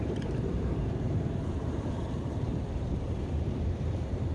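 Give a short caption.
Motorcycle riding through heavy city traffic: a steady rush of engine and road noise, with vehicle horns tooting several times.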